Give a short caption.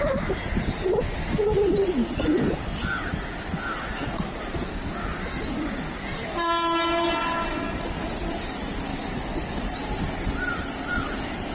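Two blasts of an Indian Railways WAP-7 electric locomotive's horn as the train approaches unseen.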